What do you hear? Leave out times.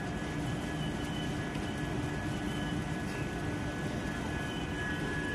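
Vertical ring die wood pellet mill running steadily under load, a loud even machine noise with a low hum and a high whine, a fainter higher whine coming and going, while pellets pour from its chute into a steel wheelbarrow.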